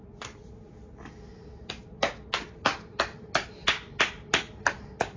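One person's hands clapping, about fourteen sharp claps: two spaced apart, then an even beat of about three claps a second.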